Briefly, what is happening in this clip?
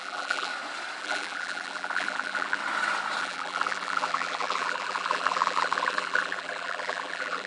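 Maxxtracks rubber track units on a Toyota Land Cruiser ute squealing and rattling as it crawls over dirt, with its engine running underneath.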